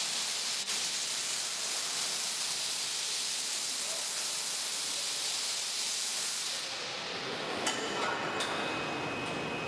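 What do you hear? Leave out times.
BOPP tape slitting machine running at speed: a loud, steady hiss from the film running over the rollers and slitting knives.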